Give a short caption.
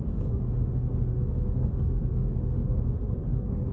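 Steady low rumble of engine and tyre noise heard from inside a moving vehicle's cabin while driving.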